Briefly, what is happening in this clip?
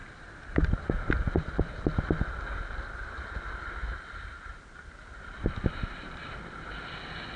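Skis sliding and scraping over packed snow on a downhill run.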